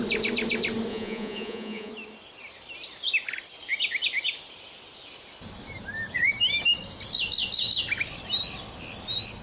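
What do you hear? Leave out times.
Honeybees buzzing steadily in a dense mass, with small birds chirping over them.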